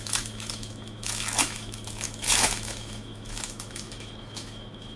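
Trading-card pack wrapper crinkling faintly as the cards are slid out and handled, in scattered soft rustles with one louder crinkle about two and a half seconds in.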